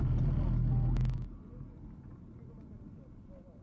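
Low vehicle rumble inside a moving car's cabin, loud for about the first second and a half, then dropping suddenly after a sharp click to a much quieter low hum.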